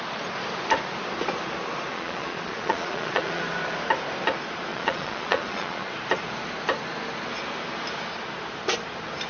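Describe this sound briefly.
Meat cleaver chopping braised pork belly and pork offal on a thick wooden chopping block.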